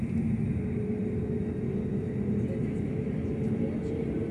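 Airliner jet engines running at low power, heard inside the cabin: a steady low rumble with a steady hum.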